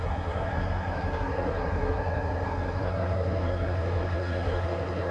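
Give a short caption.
CSX GP40-2 diesel locomotive and its road slug moving slowly along the spur.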